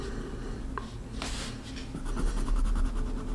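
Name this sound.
pencil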